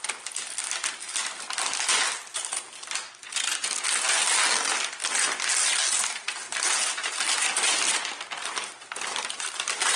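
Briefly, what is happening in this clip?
Gift wrapping paper being crumpled and torn off a package by hand.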